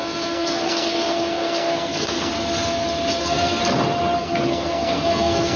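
Demolition excavator's engine and hydraulics running with a steady whine, while a Demarec hydraulic crusher jaw crunches reinforced concrete, with sharp cracks now and then.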